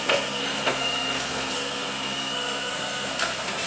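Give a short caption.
Hitachi EX120 hydraulic excavator working: its diesel engine runs steadily under a high whine that dips and shifts slightly in pitch as the boom and bucket move.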